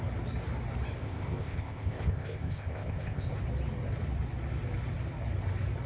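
Steady low outdoor background rumble with no distinct events.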